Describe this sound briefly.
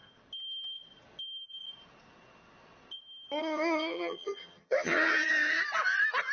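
A smoke alarm beeping in short repeated high-pitched bursts, set off by burnt bacon.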